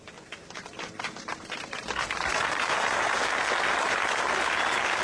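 Audience applause: a few scattered claps at first, building to full, steady clapping about two seconds in.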